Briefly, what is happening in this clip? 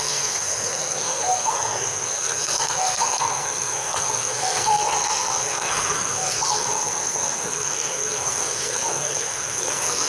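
Steady high-pitched insect drone.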